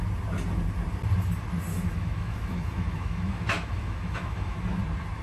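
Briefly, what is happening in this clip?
Steady low rumble of a moving vehicle, with a few light clicks.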